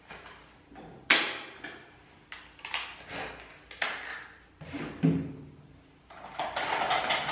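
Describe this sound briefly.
Grooming tools being handled on the table: a series of separate knocks and clicks.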